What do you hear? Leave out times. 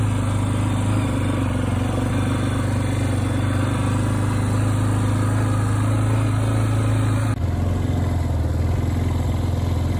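Small ATV (four-wheeler) engine running steadily while under way, a low, even drone heard from on board the moving vehicle.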